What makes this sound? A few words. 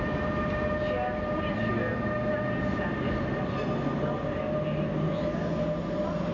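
electric train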